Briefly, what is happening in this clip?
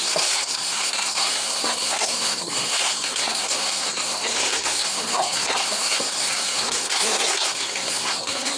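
American Staffordshire terrier puppies play-fighting on spread newspaper: the paper crackles and rustles under their paws, with a few short puppy grunts and squeaks.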